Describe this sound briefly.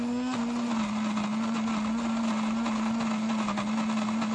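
Shardor electric conical burr grinder grinding coffee beans: the motor spins up just after the button press and runs loud and steady with a constant hum under the grinding noise.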